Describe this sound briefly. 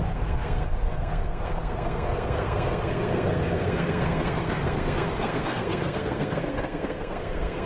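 Ol49 steam locomotive and its train of passenger coaches running past at close range, wheels clattering over the rail joints.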